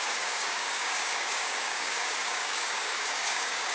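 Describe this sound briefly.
Rain falling steadily, an even hiss.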